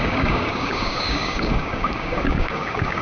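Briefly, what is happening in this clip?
Scuba diver breathing underwater through a regulator.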